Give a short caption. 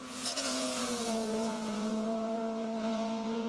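Rally car engines running hard at high revs as cars climb a hill-climb course, one car after another.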